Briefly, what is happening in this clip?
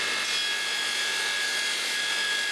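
Belt grinder grinding a steel longsword blade.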